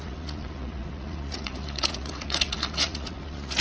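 Packaging being handled and opened: a run of small clicks and crinkles from about halfway in, over a steady low rumble.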